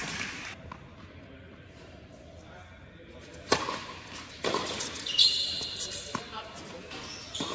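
Tennis ball struck by racquets: a serve hit about three and a half seconds in, then a quick run of shots and ball bounces in a large indoor hall.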